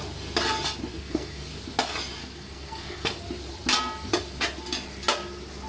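Metal slotted spoon scraping and knocking against a large aluminium pot as vegetables are stirred, about a dozen irregular clanks with a short metallic ring, over a faint sizzle of the vegetables frying in oil.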